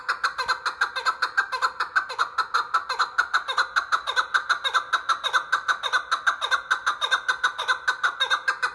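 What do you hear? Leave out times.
Chukar partridge calling: a long series of clucking notes that starts slow and separate.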